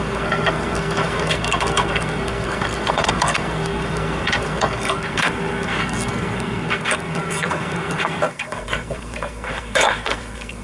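Scattered metallic clicks and clinks of a socket wrench and extension working the carburetor mounting nuts on a small engine, over a steady low hum of shop background.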